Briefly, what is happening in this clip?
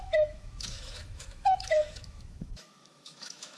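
Electromechanical cuckoo clock striking the hour.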